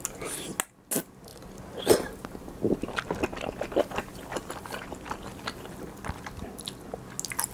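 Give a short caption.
Close-miked chewing and mouth sounds of someone eating altang, a spicy fish-roe soup with tofu: irregular wet smacks and clicks throughout.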